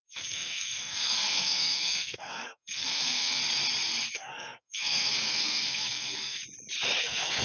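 A man blowing hard into the balloon of a balloon-powered plastic toy train through its funnel, in three long breaths of rushing air with short pauses between. His finger covers the whistle opening so the air goes into the balloon.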